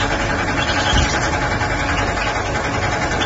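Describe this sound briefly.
Scattered short, high chirps from caged finches over a steady background hum.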